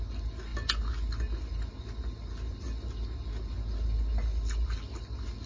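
Someone eating, with soft chewing and a few sharp clicks and crunches, about half a second in and again around four and a half seconds in, over a steady low rumble.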